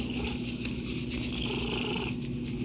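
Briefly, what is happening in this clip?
Domestic cat purring faintly while being stroked.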